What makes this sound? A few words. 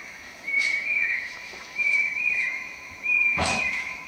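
animal call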